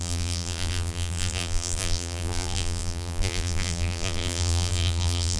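Kitchen knife slicing dried beef into strips on a wooden cutting board: faint, irregular light taps and scrapes, over a low steady hum.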